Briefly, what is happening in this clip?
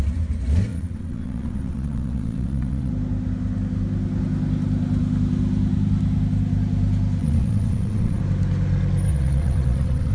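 Performance car engines.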